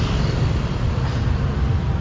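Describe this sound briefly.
Street traffic.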